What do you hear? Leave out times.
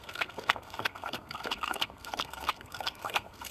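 Boxer dog lapping and slurping water from a plastic bottle held to its mouth.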